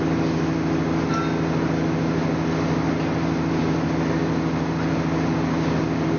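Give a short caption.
TIG welding machine humming steadily, a low electrical drone made of several even tones.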